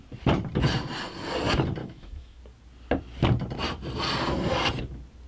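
Metal bench plane with a notched blade cutting along a softwood board: three rough strokes of about a second each, the first two each begun by a sharp knock.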